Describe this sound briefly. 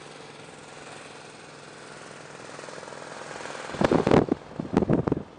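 Vintage 1915 Harley-Davidson motorcycle running at road speed alongside a moving van, a rapid steady engine beat over road noise.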